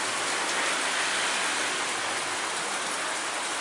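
Heavy rain in a downpour, a steady even hiss of falling water with no letup.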